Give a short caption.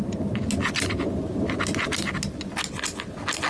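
A quick irregular series of sharp metallic clicks and clinks, like metal pieces being handled and knocked together.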